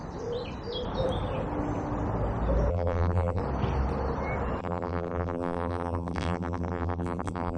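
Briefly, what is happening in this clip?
Wild birds chirping and singing over a steady outdoor background noise, with a low cooing in the first part.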